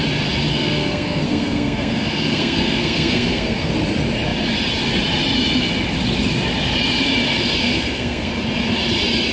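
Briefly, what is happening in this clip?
Passenger coaches rolling past along the track as a train pulls out, with a continuous rumble of wheels on rail.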